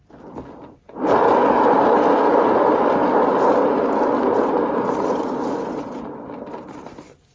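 Turntable spinning under a painted pour tile, starting about a second in and fading as it slows, then stopping suddenly about seven seconds in.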